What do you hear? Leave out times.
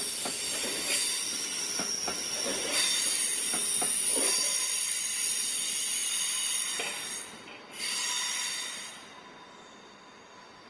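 Wheels of a passing SBB electric passenger train squealing in several steady high tones.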